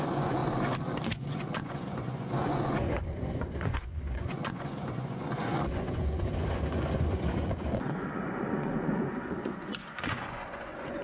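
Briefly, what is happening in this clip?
Skateboard wheels rolling over paving and concrete, with sharp clacks of tail pops, board impacts and landings. The sound changes abruptly at several cuts from one clip to the next.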